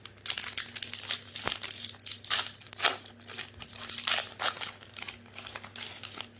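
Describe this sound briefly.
Foil wrapper of a Magic: The Gathering collector booster pack crinkling as it is torn open by hand.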